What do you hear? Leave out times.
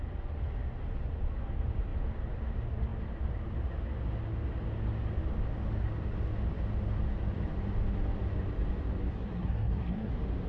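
Canadian Pacific coal train with GE ES44AC and AC4400CW diesel locomotives: a steady low rumble of the locomotives' engines and the loaded coal cars rolling past.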